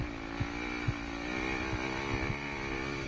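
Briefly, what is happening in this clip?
Yamaha dirt bike engine revving up and falling back again and again as the rider accelerates and rolls off the throttle on a dirt trail, with scattered short clatters underneath.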